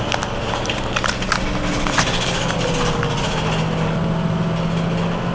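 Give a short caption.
Diesel engine of a Mercedes-Benz Citaro C2 city bus idling at a stop.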